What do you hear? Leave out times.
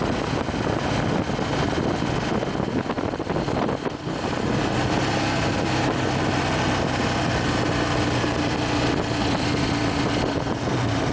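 2008 Harley-Davidson Fat Bob's air-cooled V-twin engine running under way at road speed, with wind and road noise over the microphone.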